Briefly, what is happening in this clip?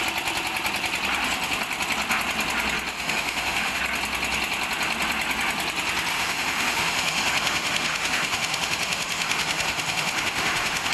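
A small engine running steadily with a fast, even pulse, as on a one-bag concrete mixer's drive.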